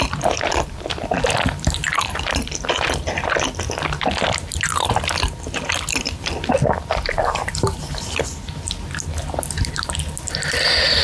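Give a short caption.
Close-miked chewing of spicy flat rice noodles in chili broth, with many small wet mouth clicks and smacks.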